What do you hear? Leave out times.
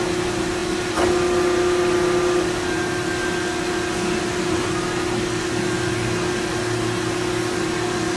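Hydraulic drive of a FAMAR four-roll plate bending machine running under automatic CNC control, a steady hum. Four short clicks are spread through it as the rolls move from one program step to the next.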